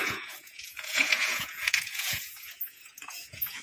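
Irregular scuffing and crunching of people moving over loose rock and grit, with a few light knocks.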